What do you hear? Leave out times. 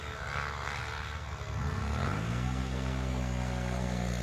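Can-Am ATV engine run hard at high revs while its tyres churn through mud.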